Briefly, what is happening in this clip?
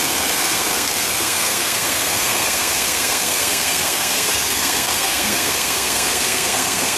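Small waterfall pouring down a rock face into a shallow pool, a steady rush of falling water.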